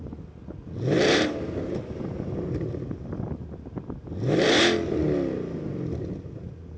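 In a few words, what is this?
car exhaust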